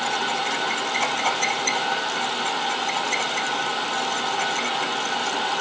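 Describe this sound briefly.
Old Buffalo drill press running steadily as its bit drills a hole into a 304 stainless steel hinge knuckle.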